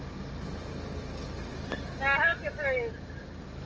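Car engine idling, a steady low rumble, with a brief hesitant 'uh' spoken about two seconds in.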